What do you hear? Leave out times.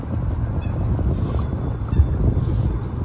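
Wind buffeting the microphone outdoors: a steady low rumble with no clear event in it.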